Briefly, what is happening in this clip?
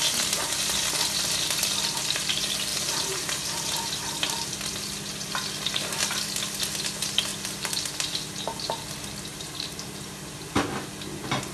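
Minced garlic sizzling in hot oil in a nonstick pot while it is stirred with a spatula.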